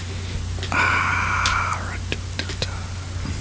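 A soft, drawn-out hesitation 'uh' from a man thinking, about a second in, over a steady low hum; a few faint clicks follow.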